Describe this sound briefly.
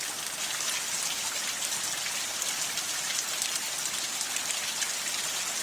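Rain falling steadily: an even hiss with scattered ticks of single drops.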